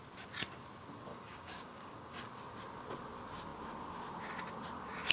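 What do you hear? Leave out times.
Scissors snipping through the loops of a wool-yarn pompom: a series of short, sharp cuts at uneven intervals.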